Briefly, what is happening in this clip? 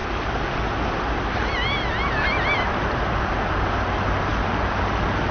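Steady rush of a flowing creek over gravel.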